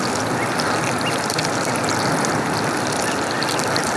La Couarde-sur-Mer, France - Winkles eating
During the low tide, recording of hundred winkles eating on the rocks. The microphones were buried beneath the algae.